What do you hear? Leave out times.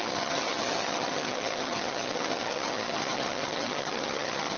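Steady rumble of a ferry's engines and churning propeller water, heard on deck, with a faint constant hum underneath.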